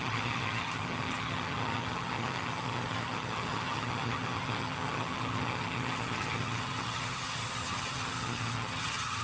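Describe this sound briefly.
Variotrac 400 mulcher running flat out, its engine and cutting head making a constant drone with a rough grinding noise as it shreds pine brush.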